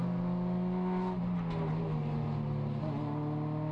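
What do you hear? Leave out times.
Race car engine heard from inside the cockpit at full racing pace, its pitch climbing steadily on long pulls and falling away several times as the car slows for corners.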